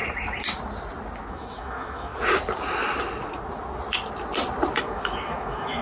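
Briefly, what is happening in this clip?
Soft sniffing breaths as a whole durian is held to the nose and smelled, among scattered sharp clicks and ticks.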